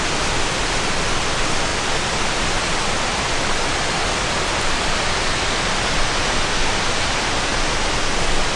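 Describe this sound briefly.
Steady hiss of running or falling water, even and unbroken.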